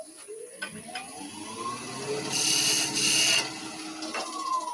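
Woodturning lathe spinning up with a rising whine, a short light cut of a turning tool on the spinning wooden jam-chuck spigot as the loudest part, then the lathe winding down with a falling whine near the end.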